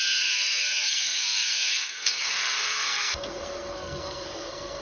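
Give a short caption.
Angle grinder with a thin cut-off disc cutting through a square steel profile tube.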